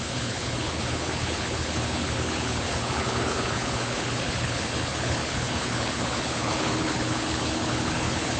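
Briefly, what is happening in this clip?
Steady mechanical hum of running machine-shop equipment.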